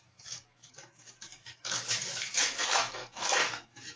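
Wrapper of a hockey card pack being torn open and crinkled: a run of crisp rustling and tearing about two seconds in, loudest near the middle, with faint crackles of handling either side.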